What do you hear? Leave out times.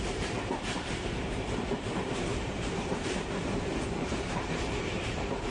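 Train running at speed: a steady rumble of wheels on the track with the clickety-clack of rail joints.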